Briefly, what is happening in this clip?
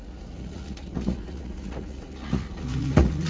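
Steady low rumble of a Maruti Suzuki car's engine and road noise heard inside the cabin.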